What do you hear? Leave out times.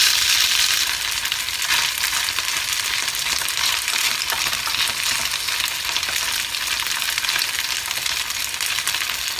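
Diced potato for rösti frying in a nonstick pan.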